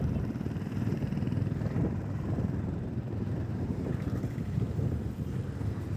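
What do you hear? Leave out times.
Motorcycle engine running while riding along a road at moderate speed, with a heavy, fluctuating rumble of wind on the microphone and the sound of passing traffic.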